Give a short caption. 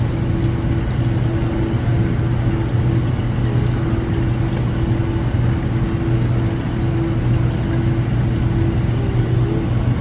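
Aquarium pumps humming steadily: a low drone with a fainter, higher tone over a hiss of moving water.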